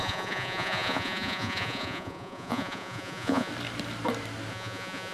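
Steamed mung beans poured into a bowl: a rustling, pattering rush for about two seconds, followed by three light knocks, probably the container being tapped or set against the bowl.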